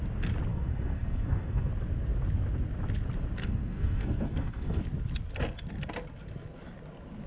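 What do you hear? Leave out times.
Wind rumbling on the action camera's microphone together with tyre noise from a bicycle rolling along a paved trail, with a few sharp clicks and rattles from the bike.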